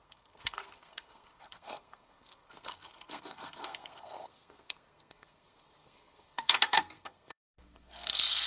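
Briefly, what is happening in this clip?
Knife and fork cutting through a toasted sandwich on a wooden board: crunching crust, cutlery scraping and occasional clicks.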